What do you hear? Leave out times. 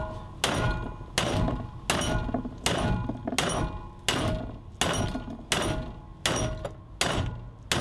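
Hammer blows driving a heat-softened old bush out of a Land Rover Discovery 2 panhard arm clamped in a steel bench vise. A couple of light taps come first.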